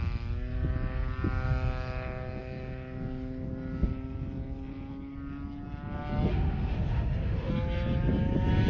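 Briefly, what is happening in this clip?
Radio-controlled model airplane's motor and propeller droning overhead, its pitch rising and falling as the plane changes throttle and passes.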